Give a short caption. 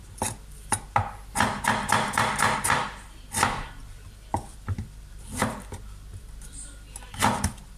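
A cleaver slicing a bamboo shoot on a wooden cutting board: the blade knocks sharply on the board, in runs of several quick strokes separated by short pauses.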